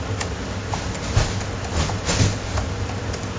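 Scattered light clicks and taps, with a small cluster of louder ones in the middle, about one to two seconds in.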